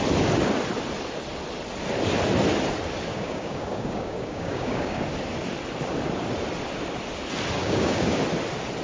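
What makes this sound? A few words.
ocean surf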